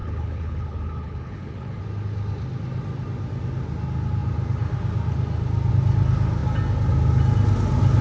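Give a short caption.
BNSF freight train led by GE ES44AC diesel-electric locomotives approaching and passing close by.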